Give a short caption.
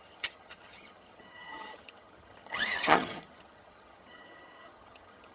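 Axial SCX10 Deadbolt RC crawler's small electric motor and gears giving a steady whine that starts and stops with short bursts of throttle as the truck crawls over leaf litter.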